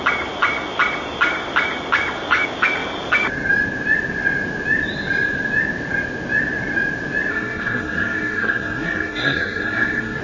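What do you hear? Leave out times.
Cauca guan calling.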